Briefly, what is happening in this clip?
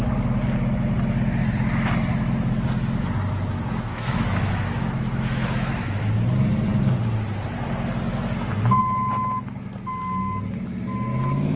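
Ram 1500's 5.7-litre Hemi V8 idling steadily and deep through a Flowmaster 40 Series exhaust.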